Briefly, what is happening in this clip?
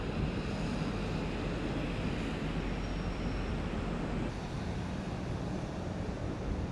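Steady rumble of road and airport traffic, with wind buffeting the microphone.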